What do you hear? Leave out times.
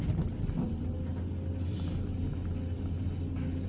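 Hydraulic excavator's diesel engine running steadily under load while the bucket digs and scoops soil, heard from the operator's cab.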